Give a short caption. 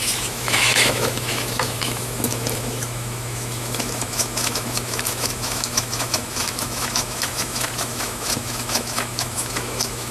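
Blue-tongued skink tearing apart and chewing a yellow flower on bark-chip bedding.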